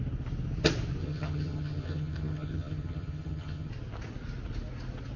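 Steady low hum of a motor vehicle engine running nearby, with one short sharp click about half a second in.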